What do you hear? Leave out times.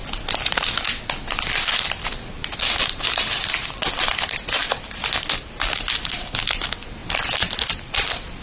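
Plastic and foil chocolate-bar wrappers crinkling as a hand shifts and handles the wrapped bars, a steady run of irregular crackles.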